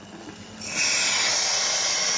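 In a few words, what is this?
aerosol spray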